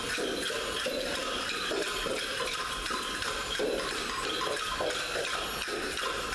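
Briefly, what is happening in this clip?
Crowd noise from a large group of people moving about a hall with a wooden floor, a steady jumble of indistinct sound broken by many small clicks and clinks.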